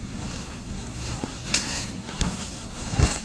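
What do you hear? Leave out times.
Footsteps and rustling on snowy ice and inside a fabric ice-fishing shelter: scattered knocks and fabric or zipper-like scrapes.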